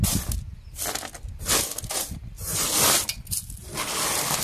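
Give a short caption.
Wet sapphire wash gravel being pushed and spread by hand across a flat sorting surface, the stones scraping and rattling in irregular strokes with short pauses between them.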